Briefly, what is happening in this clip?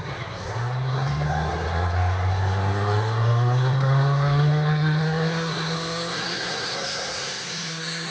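Pulling tractor's engine under full load during a pull. It cuts in abruptly.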